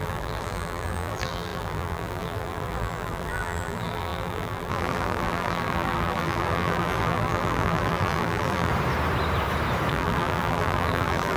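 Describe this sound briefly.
Steady rain falling.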